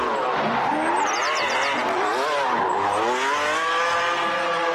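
Ferrari sports car drifting with its tyres screeching, the engine revs rising and falling and then holding steady at high revs in the second half.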